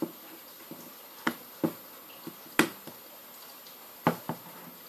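Irregular sharp clicks and light taps, about six in all, the loudest a little under three seconds in: handling noise from hands working a smartphone with a thin metal pin.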